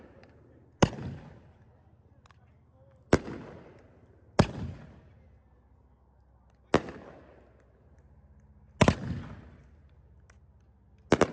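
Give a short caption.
500-gram 9-shot consumer fireworks cake (Epic Fireworks Ghost Revolution) firing its aerial shots.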